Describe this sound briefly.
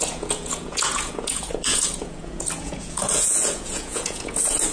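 Metal spoon clinking and scraping against a plate as noodles are scooped up, with close-up slurping and chewing of noodles in between.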